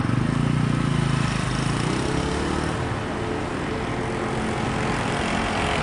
Nanzih District, Kaohsiung - Traffic Noise
In front of the entrance convenience stores, Traffic Noise, Sony ECM-MS907, Sony Hi-MD MZ-RH1
29 March 2012, 15:37